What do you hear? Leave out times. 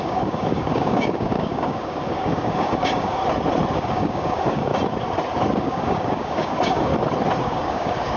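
Narrow-gauge (2 ft) passenger coaches running along the line, their wheels clicking irregularly over rail joints above a steady rumble of the moving train.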